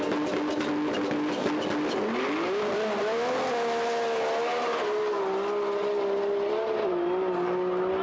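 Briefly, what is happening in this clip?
Nissan RB26DETT twin-turbo straight-six in a drag-race VW Scirocco.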